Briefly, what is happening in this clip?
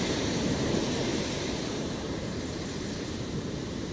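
Ocean surf breaking along the shore with wind buffeting the microphone.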